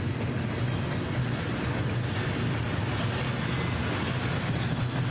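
Loaded double-stack intermodal well cars rolling past: a steady rumble of steel wheels on rail.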